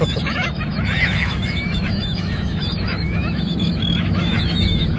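Many birds calling at once: a dense run of short, overlapping chirps over a steady low background noise.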